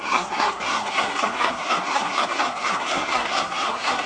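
Electric starter cranking a Willys L134 Go Devil four-cylinder flathead engine in a steady, rapid rhythm of compression strokes, without it firing, then cutting off suddenly. The owner puts the failure to start down to the tank running low on gas.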